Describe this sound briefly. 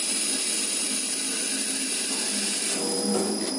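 Automatic masking tape log cutting machine, its spinning circular blade slicing through the tape log in repeated cuts.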